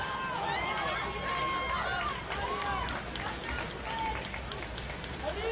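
Several voices shouting and calling out over one another around a water polo game, with no clear words, over a steady low background rumble.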